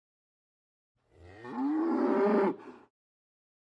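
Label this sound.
cow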